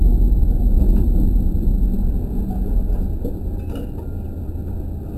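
KiHa 40 diesel railcar rumbling as it slows at a station. The rumble fades about two and a half to three and a half seconds in as the train comes to a stop, and a few faint clicks follow.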